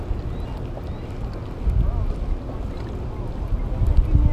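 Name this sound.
wind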